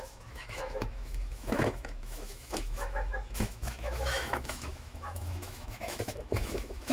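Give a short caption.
Cardboard gift box being handled and its lid opened: a run of scrapes, taps and knocks.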